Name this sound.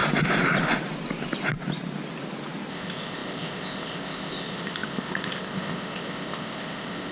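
water splashing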